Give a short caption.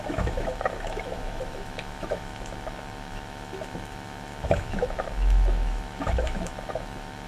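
Muffled underwater sound picked up by a camera in its waterproof housing: water sloshing against the housing in low thuds.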